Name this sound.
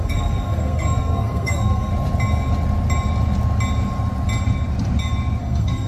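locomotive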